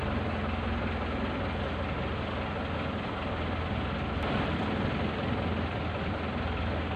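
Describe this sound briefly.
A fishing boat's engine running steadily at an even speed, a low, continuous drone.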